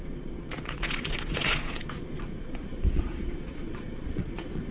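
Thin plastic crinkling in a burst of about a second, starting about a second in, as a trading card is handled with a clear plastic card sleeve; a few light clicks follow.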